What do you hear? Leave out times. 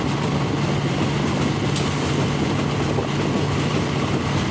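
Passenger train running along the track, heard from a carriage window: steady rumble and rail noise.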